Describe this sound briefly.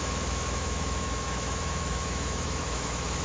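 Motorboat engine running steadily while towing an inflatable tube, heard from aboard the boat over the rush of its wake.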